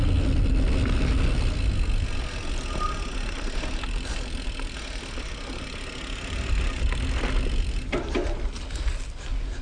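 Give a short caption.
2018 Norco Range full-suspension mountain bike descending a dirt singletrack: a steady rush of riding noise with wind rumbling on the microphone and the bike rattling.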